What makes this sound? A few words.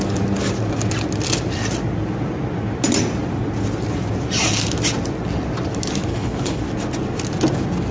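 hand tools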